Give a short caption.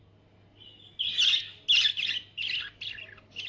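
Two pet budgerigars chirping and warbling in quick runs of short chirps, broken by a couple of brief pauses.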